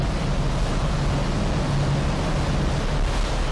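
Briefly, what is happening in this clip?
Sightseeing boat's engine running with a steady low hum, under an even rush of water and wind noise.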